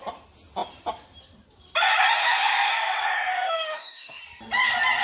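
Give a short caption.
Gamecock roosters crowing.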